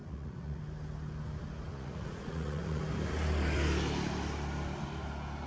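A car passing close by: a low engine hum and tyre hiss that build to a peak about three and a half seconds in, then fade away.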